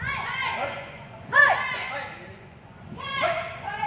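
Children's high-pitched voices shouting in three short bursts, the loudest about one and a half seconds in, echoing in a large hall.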